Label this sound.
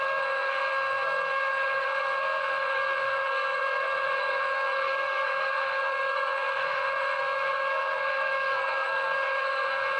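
underwater scooter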